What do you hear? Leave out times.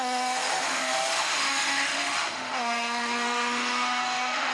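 A BMW M3 E36 race car's engine revving hard. It climbs in pitch through each gear and drops back at every shift or lift, over and over.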